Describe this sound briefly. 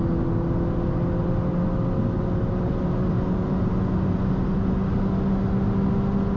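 Mini John Cooper Works GP (R53) supercharged 1.6-litre four-cylinder engine pulling hard at high speed, its pitch rising slowly over a steady wash of wind and tyre noise.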